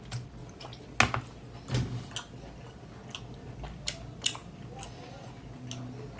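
A person chewing a mouthful of food with the mouth closed: soft, irregular wet clicks and smacks, loudest about a second in.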